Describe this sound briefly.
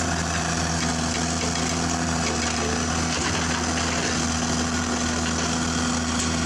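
Heavy diesel earthmoving machinery at work.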